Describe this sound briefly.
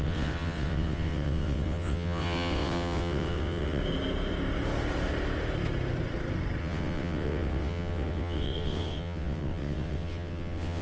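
Riding a Suzuki Gixxer motorcycle through traffic: a steady wind rumble on the microphone over engine and road noise.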